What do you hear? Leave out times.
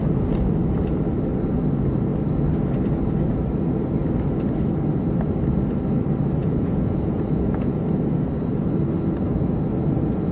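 Airbus A319 cabin noise while taxiing: the jet engines running at taxi power, heard inside the cabin as a steady low hum with a few faint clicks.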